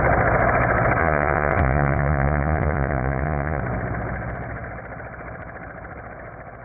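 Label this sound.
engine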